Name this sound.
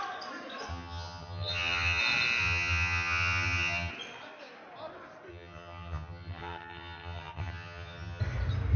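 buzzer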